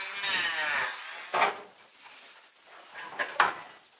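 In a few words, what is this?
power tool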